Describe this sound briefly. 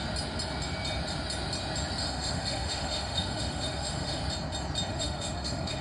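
Diesel freight locomotive's air horn sounding in long blasts at a level crossing.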